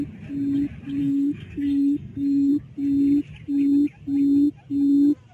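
Buttonquail's low hooting call: short notes all at one pitch, about one and a half a second. They get louder over the first few notes, then hold steady.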